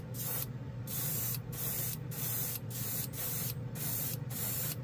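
Gravity-feed airbrush spraying clear coat onto a plastic model car body, its hiss pulsing on and off about twice a second as the trigger is worked. A steady low hum runs underneath.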